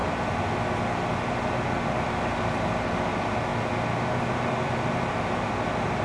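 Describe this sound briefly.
Ten-car train of GE Arrow III electric multiple-unit cars departing, a steady run of motor and wheel-on-rail noise as the cars roll past.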